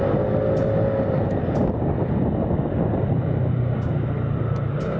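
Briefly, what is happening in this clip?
Motorcycle running as it rides along a street.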